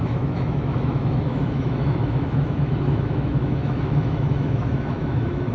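Freightliner Class 59 diesel-electric freight locomotive, its EMD two-stroke V16 engine heard as a steady low rumble.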